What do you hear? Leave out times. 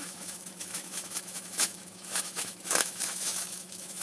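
Plastic wrapping crinkling and crackling as it is handled and pulled off a packed inflatable airbed, in short irregular bursts.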